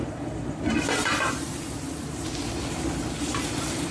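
A steel lid clinks and rattles against the metal cooking pan about a second in, over the steady sizzle of minced meat and potatoes simmering on low heat.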